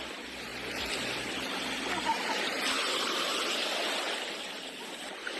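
Sea water washing and splashing, swelling and easing off every few seconds.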